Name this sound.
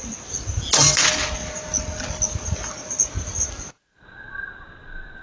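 rifle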